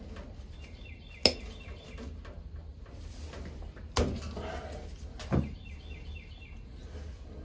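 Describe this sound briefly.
Scattered small clicks and snips of hand tools on thin thermostat wire, with rustling of gloved hands handling the wires and connectors.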